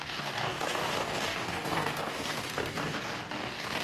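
Home-made magnet-and-battery electric train running through a long coil of bare copper wire: a steady, fine crackling rattle.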